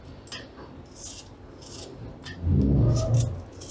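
Vegetable peeler scraping strips of peel off a raw potato, several short crisp strokes in a row. About three seconds in, a brief low hum is the loudest sound.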